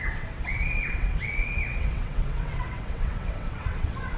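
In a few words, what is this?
rooster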